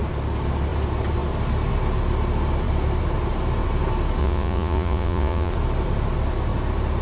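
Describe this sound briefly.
Cessna 172P Skyhawk heard from inside the cabin: its four-cylinder Lycoming engine and propeller droning steadily in flight.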